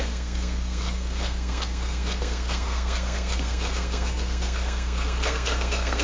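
Silvertip badger shaving brush working shaving soap into a lather on a bearded face: a run of quick, soft, wet swishing strokes, with a faint steady hum underneath. The lather is on the wet side, with too much water left in the brush, which is being worked in.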